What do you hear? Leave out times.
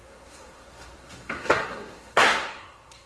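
Shop rag rubbing and scraping on a steel suspension link bar, cleaning rubber residue off it, in a few short swishes.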